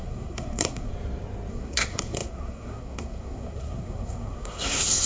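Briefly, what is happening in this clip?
Metal spoon clicking and scraping against a black plate while eating instant noodles, with soft chewing.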